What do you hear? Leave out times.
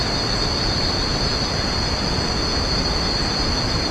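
Steady high-pitched trilling of crickets or other night insects over a constant background hiss.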